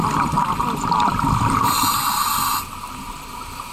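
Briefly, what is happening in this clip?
A diver breathing through a demand regulator underwater.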